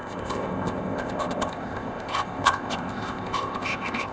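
Dirt being scraped and brushed off the steel hub of a Nashorn tank destroyer's return roller by hand, a steady rubbing with scattered small clicks of the tool on the metal.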